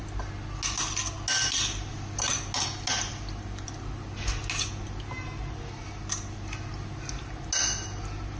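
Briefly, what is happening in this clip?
Metal spoon stirring a wet mixture in a ceramic bowl: irregular sharp clinks and scrapes as it knocks the bowl's sides.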